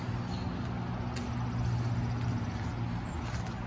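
A steady low mechanical hum with a faint overtone, under even background noise.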